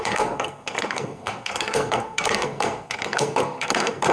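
Light mechanical clicking, a few irregular clicks a second, from a hand-worked mechanism being operated slowly.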